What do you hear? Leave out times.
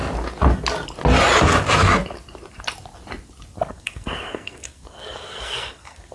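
Close-up chewing and mouth sounds of someone eating lontong padang, with light clinks of a metal spoon on a plate.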